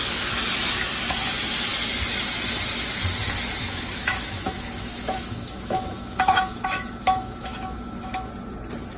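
Meat-and-vegetable stir-fry sizzling in a frying pan on an induction hob, the sizzle fading steadily as the pan comes off the heat. A few light clinks and knocks follow, and a short rush of hiss comes near the end.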